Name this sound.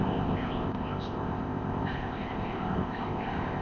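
angle grinder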